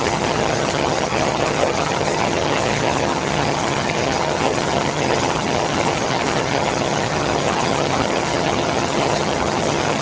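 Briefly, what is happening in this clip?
Shallow mountain stream rushing over stones, a steady, even rush of water.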